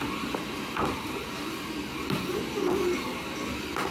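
Thin plastic clicks as a hole-punched clear acetate sheet is pressed onto the pegs of a 3D-printed face shield frame: a few short, sharp clicks about a second apart over faint handling rustle.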